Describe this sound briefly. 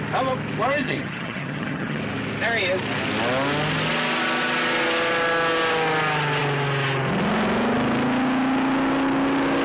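Propeller airplane engines droning during stunt flying.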